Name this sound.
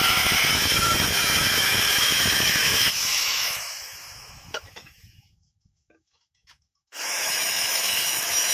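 angle grinder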